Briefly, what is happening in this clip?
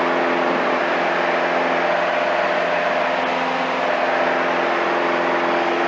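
Cabin noise of a single-engine light aircraft in level cruise: a steady drone of the piston engine and propeller over rushing airflow.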